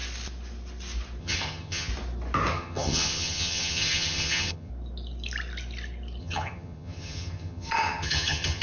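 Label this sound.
frying pan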